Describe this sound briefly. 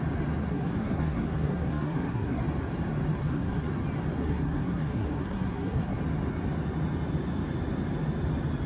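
Steady cabin noise inside a Boeing 757-200 airliner, a low, even rumble of engines and rushing air heard from a window seat.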